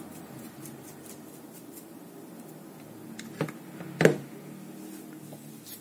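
Paintbrush dabbing white acrylic paint onto a hand-held diorama rock piece, faint scratchy strokes, then two knocks about half a second apart, the second louder, as the rock piece and the brush are put down. A faint steady hum lies under it.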